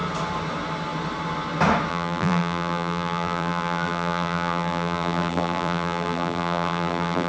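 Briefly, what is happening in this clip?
Steady mechanical hum of coin-operated laundry machines running.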